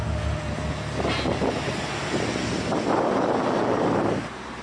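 Ferrari 812 Superfast's V12 engine running low and steady, fading away in the first half-second. After a few scattered clicks, a loud rushing noise lasts about a second and a half and stops abruptly.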